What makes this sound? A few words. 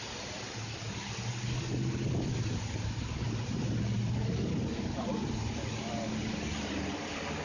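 engine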